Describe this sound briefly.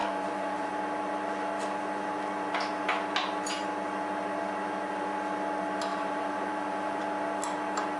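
Homemade lathe running: an electric motor drives the spindle's stepped pulley by belt, giving a steady hum with a couple of fixed tones.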